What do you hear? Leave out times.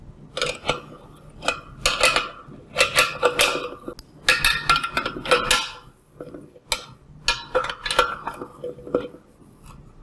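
Metal wrench tightening the M8 nuts on a pole-mount bracket strap.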